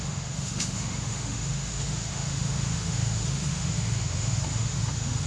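An engine running steadily in the background, a low even hum, with a thin steady high whine above it and a single sharp click about half a second in.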